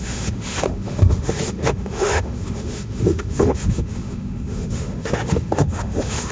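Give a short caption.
Paper towel rubbing and scraping against the hard plastic of a car door pocket in short, irregular strokes, with the odd light knock of the hand against the panel.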